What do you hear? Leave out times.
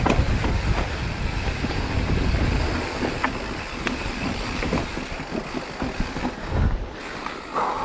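Mountain bike riding a rough trail, heard from a camera on the bike or rider: a steady rush of wind on the microphone and tyres on dirt and rock, with the bike rattling and scattered sharp knocks.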